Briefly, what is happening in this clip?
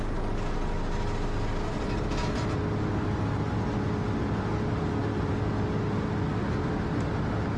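Engine of a small ride-on roller compactor running steadily as the roller drives along.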